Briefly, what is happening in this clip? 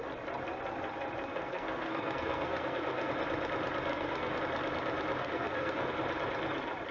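Sewing machine running a straight stitch through paper.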